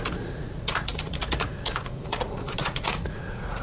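Computer keyboard typing a few words: a run of irregular key clicks, with a short pause about half a second in.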